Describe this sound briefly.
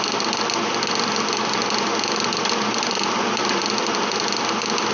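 Steady hiss and irregular crackle of an old 16mm film soundtrack played on a flatbed editing machine, with a faint steady hum underneath.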